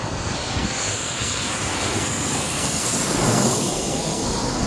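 Airliner on its landing approach passing low overhead. The engine noise swells to its loudest about three and a half seconds in and falls in pitch as the plane goes past.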